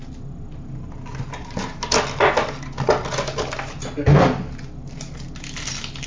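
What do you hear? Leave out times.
Hockey card pack wrappers tearing and crinkling as they are ripped open, and cards being handled and shuffled, with many light clicks and taps.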